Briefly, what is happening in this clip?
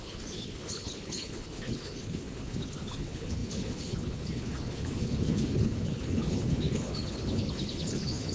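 Steady rain with thunder rumbling low.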